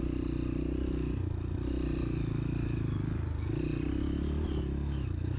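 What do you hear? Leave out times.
Dirt bike engine running hard along a wooded trail, close to the handlebars, its pitch rising and falling again and again as the throttle opens and closes.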